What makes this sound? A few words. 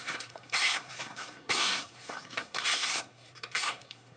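paper cutting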